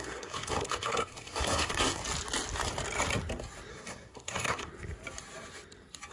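Clay roof tile slid and shifted by hand over a wooden batten and rough concrete, with irregular scraping and clacks.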